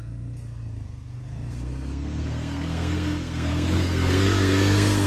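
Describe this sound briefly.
ATV engines revving hard through mud holes, the engine note climbing and dropping again and again as the quads churn through.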